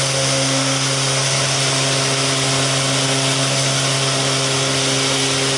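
Festool random orbit sander running steadily with a low hum and sanding hiss, its pad working the bevelled edge of a walnut board down to a tape line.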